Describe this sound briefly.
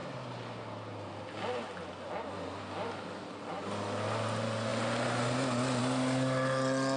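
Suzuki Swift slalom car's four-cylinder engine revving hard as it pulls away, the pitch climbing and falling with each gear change. After a cut it is heard faint and far off.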